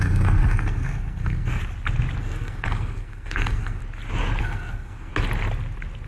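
Raw goat offal being stirred and turned in its marinade in a plastic bowl: soft wet squelching of the meat, with a few sharp clicks of the utensil against the bowl.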